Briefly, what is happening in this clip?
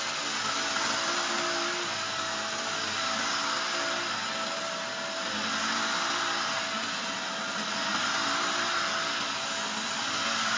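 Upright vacuum cleaner running over carpet, its motor giving a steady whine under a continuous rush of suction as it picks up dirt and debris.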